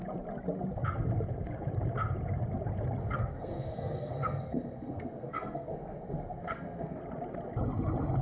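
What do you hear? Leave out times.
Underwater recording of a scuba diver breathing through a regulator.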